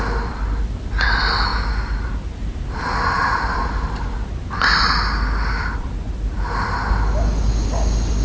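A sleeping woman breathing slowly and audibly: five soft rushes of air, one about every second and a half. Near the end they give way to a faint, steady high whine.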